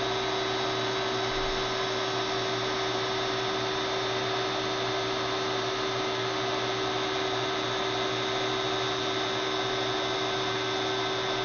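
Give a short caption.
LowRider CNC's DeWalt compact router running steadily under machine control, a constant high-pitched motor whine over a hiss, as the gantry carries it across a cut.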